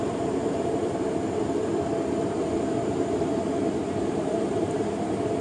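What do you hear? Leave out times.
A steady mechanical drone that does not change, with a faint high-pitched whine above it.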